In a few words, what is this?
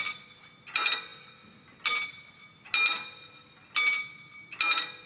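crossing bell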